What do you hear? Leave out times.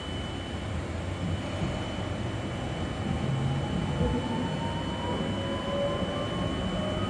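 Tatra tram running on its track, heard from inside the car: a steady rumble and rattle that grows louder.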